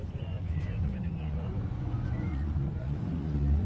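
People talking at close range in a street crowd, over a steady low rumble.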